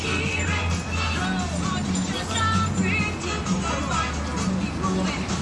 Northwest Berkeley, Berkeley, CA, USA - glass recycling center, Berkeley, 11/07/2012
beer bottle recycling worth $11.43